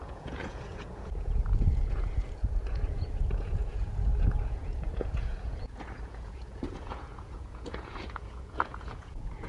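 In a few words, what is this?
footsteps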